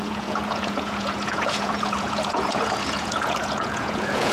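Water lapping and trickling around a small fishing boat, with scattered light clicks and knocks and a steady low hum.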